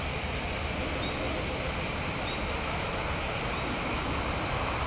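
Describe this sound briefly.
Steady outdoor background hiss.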